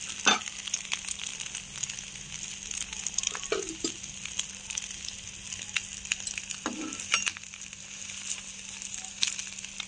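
Egg omelette frying in hot oil in an iron kadai, now cooking on its second side: a steady crackling sizzle with sharper crackles here and there.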